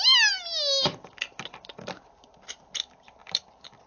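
A person voicing a high cat's meow for a toy cat, one call of about a second that rises and then falls. It is followed by a string of light clicks and taps of plastic toy figures on a toy food dish and wooden floor.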